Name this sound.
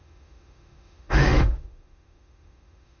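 RC tank motor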